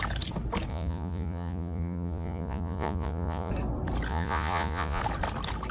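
Water splashing and dripping in a small plastic tub as a corgi puppy paws and dunks its face in it, with irregular splashes and drips throughout.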